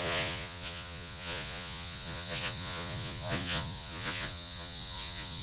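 Steady, high-pitched drone of insects calling in the surrounding forest, with a few faint ticks and rustles.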